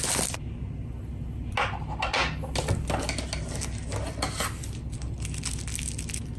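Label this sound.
plastic packaging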